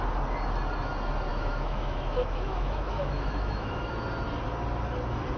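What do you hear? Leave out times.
Car engine and road noise heard inside the cabin as the car drives through town and slows almost to a stop: a steady low hum whose lowest pitch steps up and down a couple of times.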